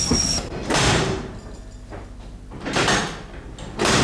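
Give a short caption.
Three heavy slams of railway carriage doors shutting.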